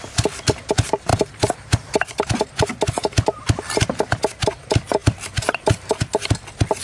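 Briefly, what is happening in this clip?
Pestle pounding sliced lemongrass in a stone mortar.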